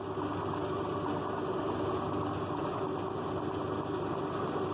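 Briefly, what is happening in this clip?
Electric motor of a metallographic lapping machine switched on and running steadily, its cloth-covered polishing disc spinning under a hand-held aluminium specimen during final polishing to a mirror finish. The hum comes on suddenly and holds at an even pitch.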